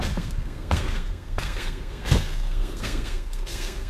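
Footsteps on carpet laid over with protective sheeting, soft steps about one every three quarters of a second, with a low rumble from the phone being carried.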